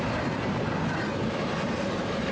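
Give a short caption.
Double-stack intermodal freight train's well cars rolling past: a steady rumble with the clickety-clack of steel wheels over the rail joints, and a thin steady high tone riding over it.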